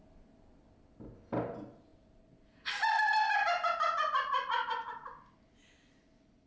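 A woman's loud, high laugh: a quick run of 'ha' pulses falling steadily in pitch for about two and a half seconds. A short thud comes about a second before it.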